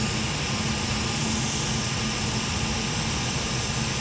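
Hot air rework station blowing a steady stream of hot air onto a graphics card's shorted DrMOS power-stage chip to melt its solder, with a low hum under the rush of air.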